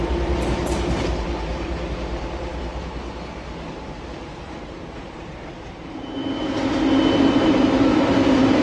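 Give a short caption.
A DB Class 241 diesel locomotive's engine fades as it moves away down the track.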